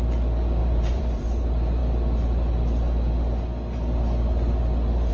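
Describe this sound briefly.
Steady low machine hum, with a few faint clicks as bar clamps are set along a plastic-wrapped, glued-up wood block.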